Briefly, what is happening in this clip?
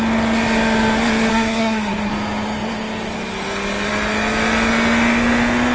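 Suzuki Bandit 600's inline-four engine running under way, heard from on the bike.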